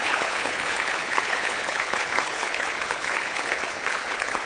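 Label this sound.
applause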